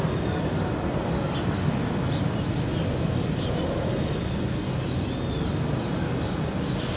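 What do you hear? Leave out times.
Distant jet airliner passing overhead: a steady low rumble that slowly eases, with small birds chirping over it.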